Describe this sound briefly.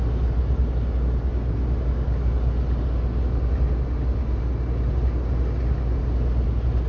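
A moving road vehicle's steady driving noise: a deep engine and tyre rumble on the road.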